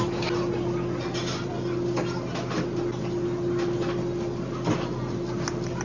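Knife and fork clicking and scraping against a ceramic dessert plate, with a sharper clink about four and a half seconds in, over a steady low hum.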